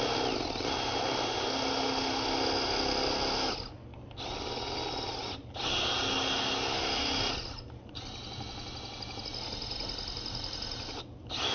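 Cordless drill with a standard masonry bit, run without hammer action, boring into a concrete floor. The motor whines in five runs with short stops between them, one of them quieter and fluttering. The drill's battery is dying.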